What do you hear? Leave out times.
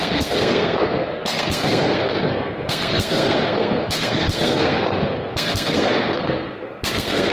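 Fireworks going off at night.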